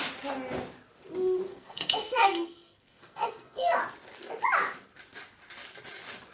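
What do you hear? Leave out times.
A young child talking and vocalizing in short, high-pitched bursts while wrapping paper rustles and tears as a present is unwrapped.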